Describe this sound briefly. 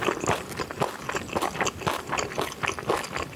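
Close-miked chewing of a mouthful of kimchi and rice: a dense run of wet mouth clicks, smacks and small crunches.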